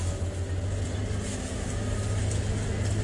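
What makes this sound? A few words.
engine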